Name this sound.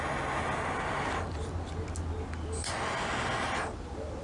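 lighter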